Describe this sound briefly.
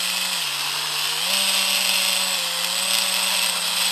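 A small drone's electric motors and propellers buzzing, heard from its own onboard camera.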